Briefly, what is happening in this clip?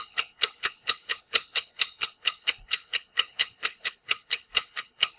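Steady, even ticking.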